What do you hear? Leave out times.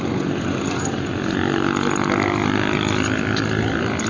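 Street ambience while walking.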